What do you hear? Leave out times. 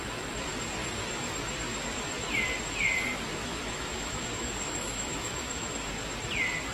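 A baby macaque giving short, high calls that fall in pitch.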